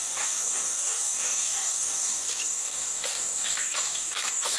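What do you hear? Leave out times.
Steady high-pitched drone of a chorus of insects.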